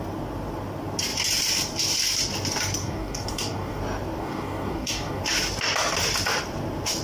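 Crushed cornflakes crunching and crackling as a piece of marinated chicken is pressed and rolled in them, in two spells of crisp bursts with a few single crackles between.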